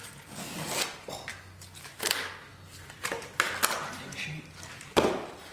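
Handling noise from curved wooden laminations and cellophane film: a run of irregular scrapes and crinkles, with a sharper knock-like scrape near the end.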